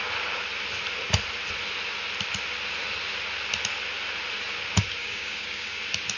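Computer mouse clicking: two sharp louder clicks, about a second in and again about five seconds in, with lighter double ticks between, over a steady faint hiss.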